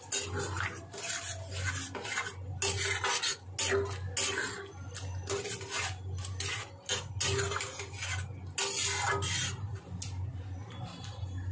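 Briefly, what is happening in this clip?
Flat metal spatula scraping and clinking against a metal kadai while stirring boiled dried peas into a thick masala gravy. It comes in irregular strokes.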